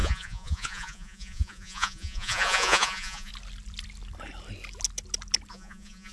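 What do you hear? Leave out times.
Wet mud and shallow water squelching and splashing in irregular bursts as hands grope into a crab burrow.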